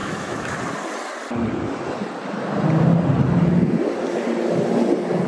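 Jet ski engine running on open water, with water rushing and wind buffeting the microphone; the engine tone steadies after about a second and a half and swells in the middle.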